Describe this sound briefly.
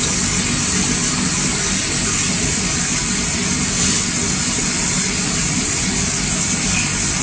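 Steady rush of water from a manual bidet attachment's nozzle spraying into the toilet bowl, the flow fed through a mini tankless electric water heater.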